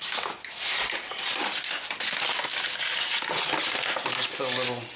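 Flour bags rustling and crinkling as they are handled and tipped, with flour shaken out of them, in irregular bursts that die away about five seconds in.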